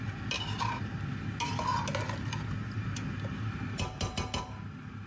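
Metal spoon clinking and knocking against a steel cooking pot of meat and stock, scattered at first, then four quick sharp taps about four seconds in, over a low steady hum.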